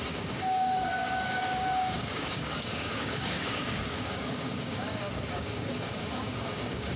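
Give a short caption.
Passenger train running, its wheels and carriage rumbling steadily as heard from an open doorway.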